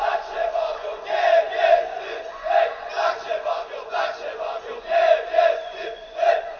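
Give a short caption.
A group of people shouting and chanting together in repeated, overlapping bursts.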